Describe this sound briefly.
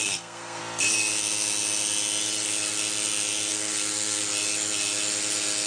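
Small handheld electric power tool running steadily while it scrapes old gasket material off a Ford 302 V8's water pump mounting face. Rough scraping comes in about seven bursts.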